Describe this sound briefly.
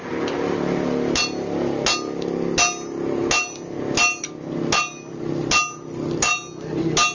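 Sledgehammer blows on a handled top tool held against a red-hot leaf-spring blade on an anvil.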